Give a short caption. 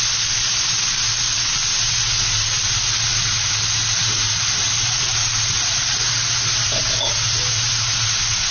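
Chopped banana stem sizzling steadily as it fries in a metal pan.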